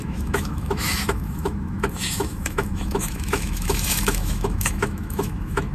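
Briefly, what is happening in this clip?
Close-up chewing and lip smacking of a man eating roast chicken with his fingers.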